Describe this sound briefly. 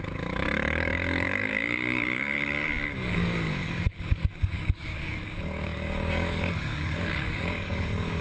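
Motocross bike engine running hard, its pitch rising and falling again and again as it revs up and backs off, heard through an onboard camera's microphone. The sound cuts out briefly several times.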